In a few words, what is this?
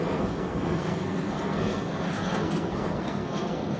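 airplane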